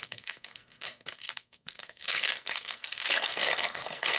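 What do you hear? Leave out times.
Foil wrapper of a Pokémon 151 booster pack crinkling and tearing as it is ripped open by hand.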